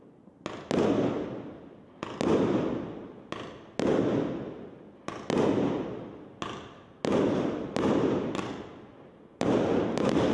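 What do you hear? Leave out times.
A Piroff 'Romantika' 19-shot, 1.2-inch consumer fireworks cake firing.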